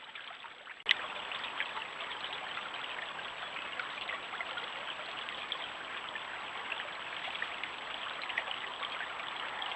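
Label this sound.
stream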